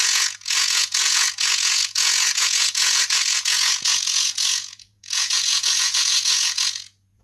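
Aileron servos in a balsa model Spitfire's wing running back and forth under radio control, a quite noisy fast gear chatter in bursts with brief pauses, stopping about seven seconds in. The servos run unloaded, not yet linked to the ailerons by push rods.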